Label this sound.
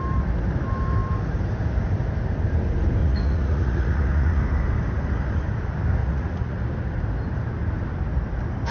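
traffic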